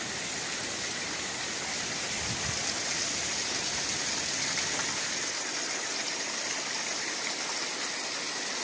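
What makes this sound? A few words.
waterfall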